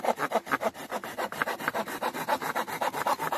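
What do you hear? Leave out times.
Silky Pocket Boy folding pull saw cutting through a thick piece of wood in rapid back-and-forth strokes.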